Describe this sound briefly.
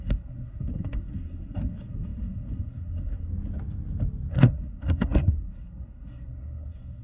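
Scattered clicks, knocks and rattles of hands unthreading loosened seat bolts and shifting the Toyota Tacoma's rear seat section in the cab.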